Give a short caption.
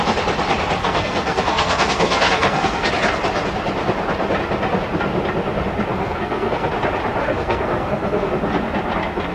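A steam locomotive working hard as it hauls a passenger train past, with exhaust steam and the rattle of the coaches on the rails.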